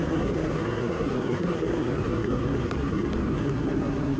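Sport motorcycle engine running at a steady cruise, heard from the rider's seat over a steady rush of wind.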